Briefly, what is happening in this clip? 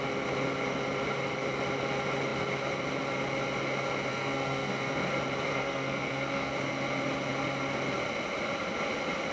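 Beechcraft Bonanza's piston engine and propeller running steadily at takeoff power.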